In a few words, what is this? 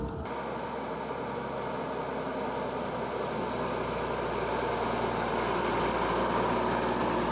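truck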